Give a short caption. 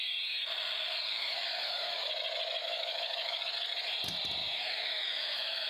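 Battery-powered toy helicopter running: its small electric motor and gears whir steadily as the rotor spins and it rolls along, with a constant high whine.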